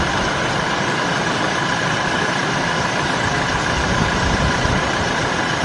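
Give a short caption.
Vehicle engines idling steadily, with a few brief louder low swells.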